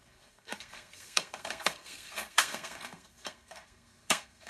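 Irregular sharp plastic clicks and clacks of toy foam blasters being handled and loaded, about a dozen of them, the loudest about halfway through and again near the end.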